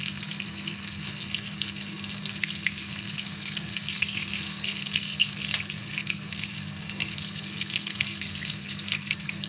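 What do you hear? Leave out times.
Salmon fillets frying in hot oil in a nonstick pan: dense, steady sizzling and crackling.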